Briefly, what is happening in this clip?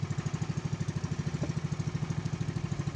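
Engine of a small outrigger fishing boat running steadily under way, with a fast, even chugging beat.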